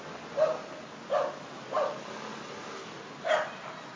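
A dog barking in short, sharp single barks: four in quick succession, then one more after a pause.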